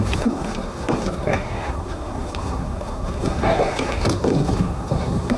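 Scattered small clicks, taps and scrapes of hands working a tight nut behind a classic Mini's dashboard, one sharper click about half a second in.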